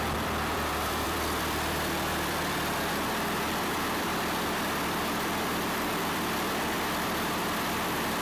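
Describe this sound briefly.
Rolls-Royce diesel engine of a 187 kVA generator set running loud and steady.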